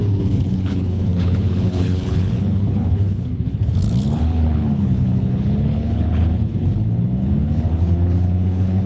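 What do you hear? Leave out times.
Several stock compact cars' engines revving up and down at once in a demolition derby, their pitches rising and falling independently, with sharp bangs of cars smashing into each other at intervals.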